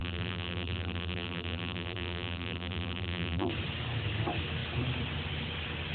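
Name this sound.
underpinner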